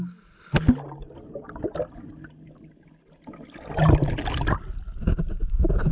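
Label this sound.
water splashing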